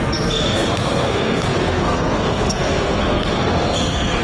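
Basketball bouncing on a hardwood gym floor, with several brief, high sneaker squeaks and scattered voices over the steady din of a large hall.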